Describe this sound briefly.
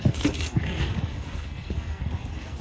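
Hoofbeats of a horse cantering on a sand arena.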